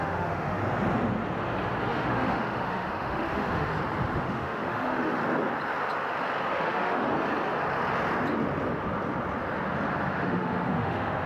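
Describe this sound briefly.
The twin jet engines of a Boeing 777-200ER make a steady, loud rushing noise as the airliner rolls out along the runway after touchdown.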